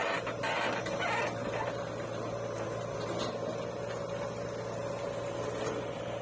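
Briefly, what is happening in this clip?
JCB 3DX backhoe loader's diesel engine running steadily under working load.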